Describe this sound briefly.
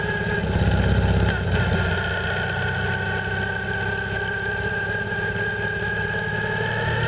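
BMW R 1150 GS's air/oil-cooled boxer twin engine running while riding, heard close to the engine with wind and road noise. Its pitch rises and falls with throttle.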